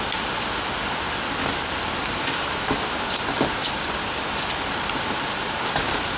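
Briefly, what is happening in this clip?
Origami paper being folded and creased by hand: faint paper rustles and small, irregular clicks as flaps are tucked and pressed down, over a low steady hiss.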